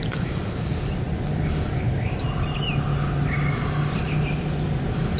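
Outdoor ambience: a steady low hum under faint, scattered bird chirps, with a couple of light clicks.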